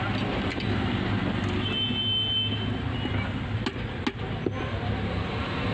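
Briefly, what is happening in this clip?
Steady road-traffic noise with vehicle engines running.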